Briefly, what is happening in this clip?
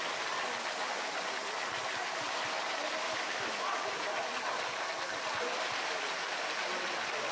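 Steady rush of water in a polar bear pool, with indistinct chatter of onlookers mixed in.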